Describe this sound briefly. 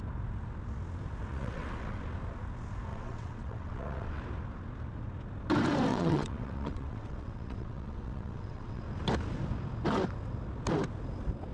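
A scrap Pontiac Grand Am being winched up onto a steel diamond-plate deck: a steady low drone from the winch, broken by several loud scraping creaks as the car and cable strain.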